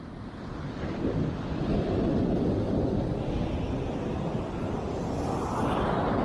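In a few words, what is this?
ocean surf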